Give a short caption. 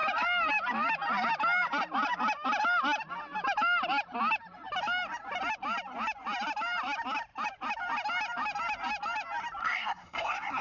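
A large flock of geese honking, a dense chorus of many short overlapping calls without a break.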